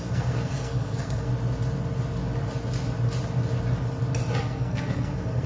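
A spoon scraping and tapping against a frying pan while stirring chicken pieces in a thick mushroom gravy: a series of short, irregular scrapes. A steady low hum runs underneath.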